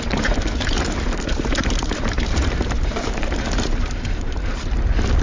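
Mountain bike, a Whyte S150 full-suspension bike, descending rocky singletrack: tyres crunching over stones and the bike rattling, with a steady run of small clicks and knocks over a heavy wind rumble on the microphone.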